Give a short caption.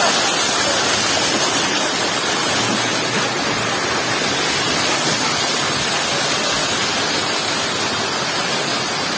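Water from a splash-pad play structure's spray nozzles and spouts, rushing steadily and splashing into a shallow pool.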